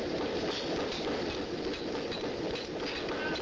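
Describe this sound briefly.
Blacksmith's forge at work: a steady rushing noise with rapid, irregular knocking and clattering throughout.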